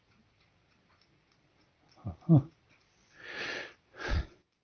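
Small handling sounds while a knob is fitted to a key-wind alarm clock. About two and a half seconds in comes a short grunt through the nose, then a breath and a light knock. Near the end a quick run of small clicks begins as the knob is twisted on.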